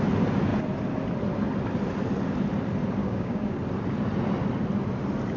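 Steady outdoor noise of wind on the microphone and water, with a faint low drone underneath.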